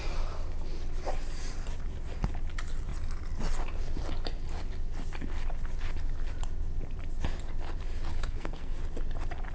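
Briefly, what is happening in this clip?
Close-miked biting and chewing of juicy watermelon flesh, wet crunching with many small clicks and smacks, over a steady low hum.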